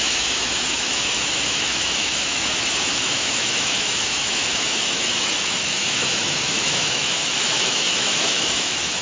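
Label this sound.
truck wash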